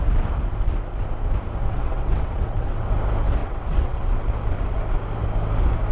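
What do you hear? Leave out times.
Steady low rumble of a car driving along a road, with wind buffeting the microphone.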